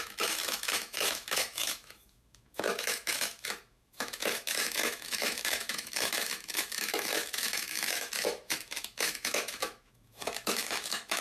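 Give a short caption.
Metal knife blade pressing and dragging through a pile of dry, coarse beach sand on sandpaper, making dense, gritty crunches.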